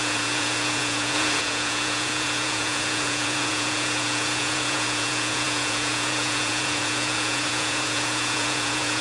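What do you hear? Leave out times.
Hair dryer running steadily: an even rush of blown air over a steady low hum and a thin high whine.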